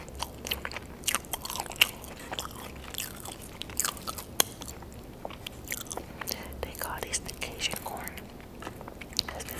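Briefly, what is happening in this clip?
Close-miked chewing of Cajun-seasoned fries dipped in ketchup: a steady run of soft bites, wet mouth clicks and smacks.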